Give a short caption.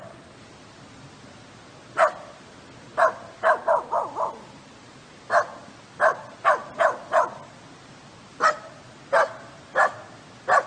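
Kai Ken dog barking: about eighteen short, sharp barks, some spaced apart and some in quick runs of three or four.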